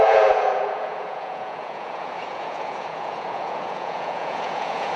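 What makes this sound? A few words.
steam train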